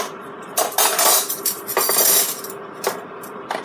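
Clinks and rattles of kitchen utensils and crockery being handled on a worktop, in irregular short bursts, loudest about a second in and again just after two seconds.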